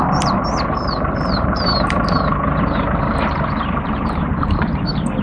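Songbirds singing, with many short high chirps, several of them falling in pitch, over the low steady rumble of an idling engine.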